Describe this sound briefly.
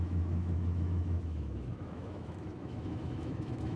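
Engine and road noise of a moving passenger vehicle heard from inside its cabin: a steady running hum.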